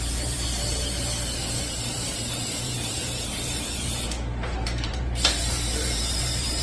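Screwdriver working the mesh tension hooks on a Snoo bassinet's plastic frame, with a couple of faint clicks around four and a half seconds in over a steady low hum and hiss.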